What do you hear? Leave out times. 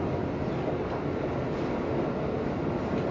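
Keikyu 1000 series electric train (set 1033, the 'doremi' Siemens-inverter set) running through the subway tunnel, heard from inside the car. Its wheels rumble steadily on the rails.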